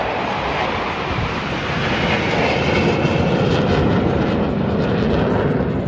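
Military jet passing overhead, its engine noise loud and steady, swelling slightly about halfway through.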